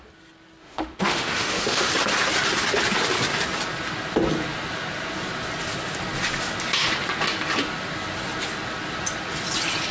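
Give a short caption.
Sponge and stiff-bristled brush scrubbing a wet, rusty steel helmet shell. The scrubbing comes in several stretches of steady rubbing, with quieter gaps and a few light knocks between.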